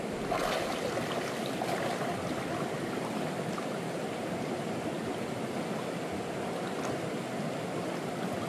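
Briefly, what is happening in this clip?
Steady rushing of a flowing stream.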